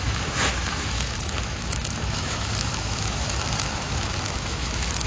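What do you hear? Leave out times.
Molten aluminum pouring from a crucible into a fire ant mound, sizzling and crackling steadily with scattered pops as it meets damp soil and grass.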